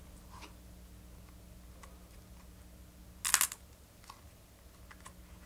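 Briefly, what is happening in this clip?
Dried modelling-clay macaron shells being cracked and crumbled apart by hand.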